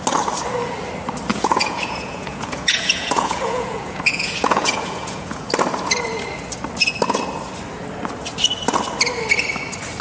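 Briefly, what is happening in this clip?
Tennis rally on a hard court: a serve.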